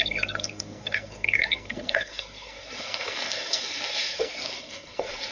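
Tea poured from a glass jug into a ceramic mug, splashing and trickling as it fills, with a few separate drips near the end.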